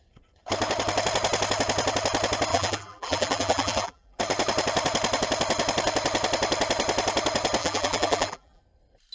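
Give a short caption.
G&G CM15 airsoft electric rifle firing full-auto in rapid-clicking bursts.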